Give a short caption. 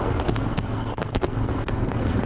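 Steady noise of a road vehicle on the move, with a constant low hum, and wind buffeting the microphone in rapid crackles.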